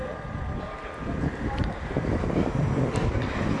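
Wind buffeting the microphone outdoors: a low, uneven rumbling noise with no distinct event.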